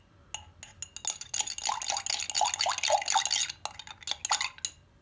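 Metal spoon stirring in a faceted drinking glass of warm water with condensed milk, clinking and scraping against the glass. A few separate taps come first, then a couple of seconds of rapid continuous clinking, then a few more taps before it stops near the end.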